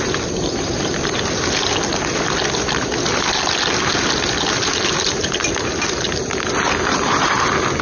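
Dry pasta poured from a plastic bag into a small steel kettle of boiling water on a portable gas canister stove: the bag crinkles and the pasta rattles in, over the steady sound of the water boiling on the burner. The rustling is loudest about three and a half seconds in and again near the end.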